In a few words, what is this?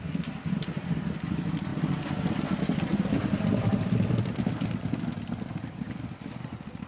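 horse hooves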